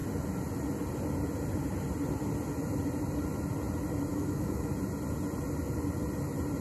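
Propane burner of a homemade foundry firing steadily with an electric blower forcing air into it, a constant low rush with a faint steady hum; the flame is holding on the blower.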